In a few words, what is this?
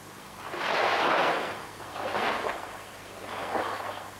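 water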